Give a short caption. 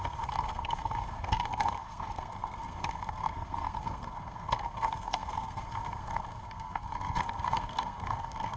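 Rattle and rumble of a ride over a rough forest dirt track, with a steady whine and many irregular knocks from bumps.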